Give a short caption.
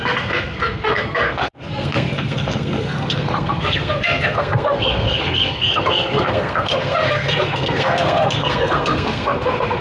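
A flock of chickens clucking and calling together, many short overlapping calls.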